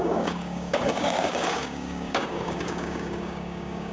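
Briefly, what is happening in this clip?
Skateboard wheels rolling on concrete.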